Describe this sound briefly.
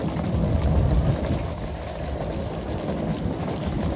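Working deck of a pole-and-line tuna boat: a steady wash of engine and water noise under a constant, irregular clatter of skipjack tuna landing and flapping on the deck.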